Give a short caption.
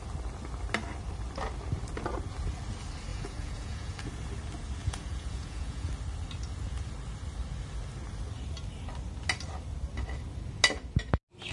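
Bitter gourd pakoras frying in oil in a pan with a steady sizzle, broken by scattered clinks of a steel spoon against the pan and plate as the pakoras are lifted out.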